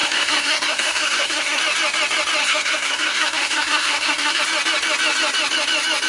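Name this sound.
engine cranking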